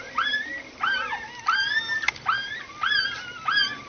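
Newborn Chinese Crested puppy squeaking and whimpering during bottle-feeding: a string of short, high, thin cries, each rising and then falling in pitch, about three a second.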